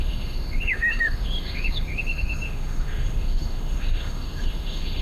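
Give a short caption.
African bush ambience: insects chirring in even, rapid pulses that pause briefly a few times, with a fainter, higher insect ticking steadily. Several birds give scattered chirps and short sweeping whistles over them.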